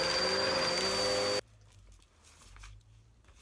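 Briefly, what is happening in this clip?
Bissell upright vacuum running with suction through its hose and crevice tool, steady motor hum with scattered ticks and rattles as crumbs and debris are sucked up the hose.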